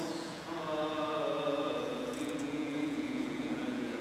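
A man's solo voice chanting an Arabic Islamic supplication through a microphone, holding long ornamented notes that slide slowly up and down in pitch.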